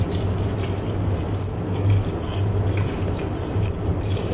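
Water poured from a kettle into an aluminium stockpot of chicken, a thin stream splashing onto the meat and into the pot with an uneven hiss.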